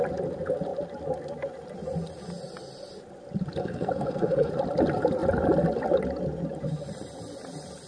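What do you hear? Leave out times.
Scuba diver breathing through a regulator underwater. Each breath is a short hiss on the inhale.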